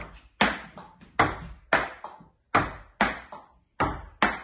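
Table tennis rally of forehand drives: a plastic ball clicks sharply and rhythmically off the bats and the table, nearly three strikes a second, with louder and softer strikes alternating.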